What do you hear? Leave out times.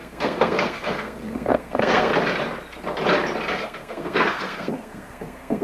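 Plastic toys clattering and rattling as a toddler rummages through a clear plastic storage bin.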